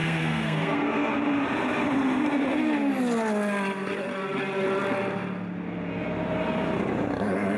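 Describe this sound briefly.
Peugeot 908 HDi FAP's V12 turbodiesel running, its engine note rising and falling in pitch several times as the car revs and pulls away.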